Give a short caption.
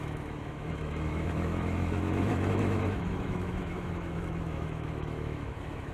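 Yezdi Scrambler's single-cylinder engine pulling from the rider's seat.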